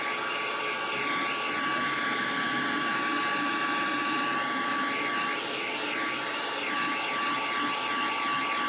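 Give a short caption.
Hand-held hair dryer running steadily to speed the drying of acrylic paint and spray glue, a constant whine over the rush of air.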